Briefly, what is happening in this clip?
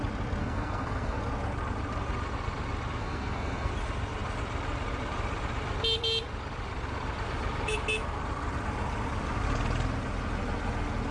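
IMT tractor's three-cylinder diesel engine running steadily under way.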